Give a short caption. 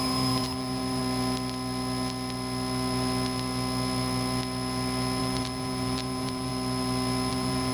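Cessna 152's four-cylinder Lycoming engine and propeller droning steadily in the cabin during circuit flight, a constant hum made of several steady tones.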